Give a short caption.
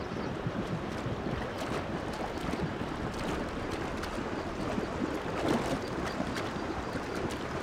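Water splashing and sloshing as ostriches bathe in a shallow waterhole, with a steady wash of water and scattered small splashes.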